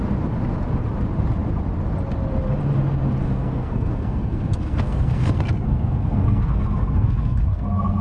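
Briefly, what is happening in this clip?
Car engine and road noise heard from inside the cabin while driving a race track: the engine runs hard, its pitch shifting up and down with throttle and gears.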